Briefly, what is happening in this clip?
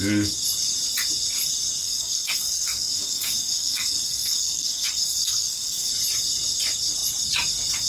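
Steady high-pitched chorus of night insects such as crickets.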